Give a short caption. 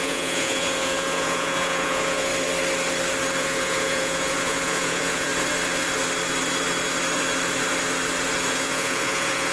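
Industrial rotary screw air compressor running steadily: a loud, constant machine hum with several steady tones over an even hiss.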